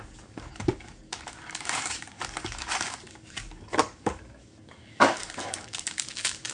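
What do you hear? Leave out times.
Trading-card pack wrappers of crinkly foil being torn open and handled, in repeated crackling bursts with sharp clicks.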